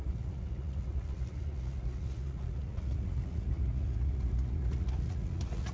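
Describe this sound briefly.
A 2015 Jeep Wrangler Sahara's 3.6-litre V6 running steadily as it drives, heard from inside the cabin as a low hum that swells a little now and then.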